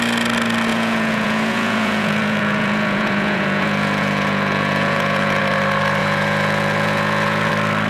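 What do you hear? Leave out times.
Track motorcycle's engine at high revs under hard acceleration.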